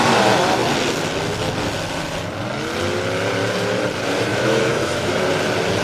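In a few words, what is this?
car engine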